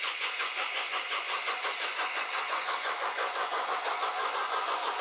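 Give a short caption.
LNER Peppercorn A1 Pacific 60163 Tornado, a three-cylinder steam locomotive, pulling away from a station with its train: sharp exhaust beats that quicken steadily as it gathers speed.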